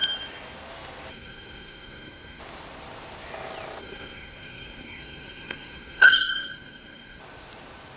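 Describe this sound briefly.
Male bare-throated bellbird (Procnias nudicollis) calling: loud, short notes repeated in series.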